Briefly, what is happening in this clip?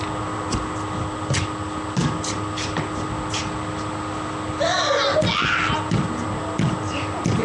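Scattered, irregular knocks and thuds with a few brief, distant children's voices, over a steady hum.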